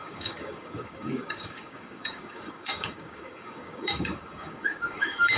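Metal spoon stirring in a glass bowl, clinking against the glass now and then, with the loudest clink near the end.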